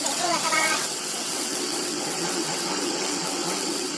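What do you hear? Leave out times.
A plastic motorcycle visor handled on a wooden table.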